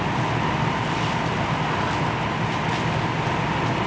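Fire apparatus diesel engines running steadily as they drive the pumps that feed the hoselines and ladder pipe, with a low hum, a thin steady tone and an even hiss of water spray.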